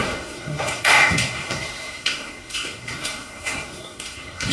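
Eating by hand, with chewing and lip-smacking and dishes clinking. The loudest sound is a sharp clink about half a second in, followed by a few lighter knocks.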